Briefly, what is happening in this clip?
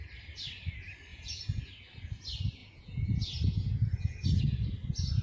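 Small birds' dawn chorus: many short, high chirps and tweets, densely repeated.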